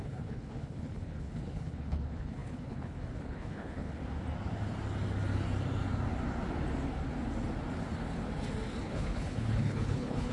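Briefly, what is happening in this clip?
City street traffic.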